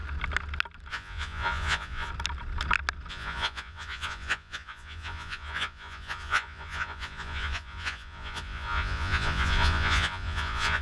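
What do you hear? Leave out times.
Riding noise picked up by a scooter-mounted camera in the rain: wind rumbling on the microphone, many raindrops ticking against the camera, and tyre hiss on wet tarmac.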